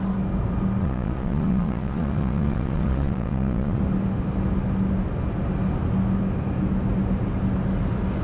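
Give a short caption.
Steady low drone of an idling vehicle engine, over a constant wash of busy station noise.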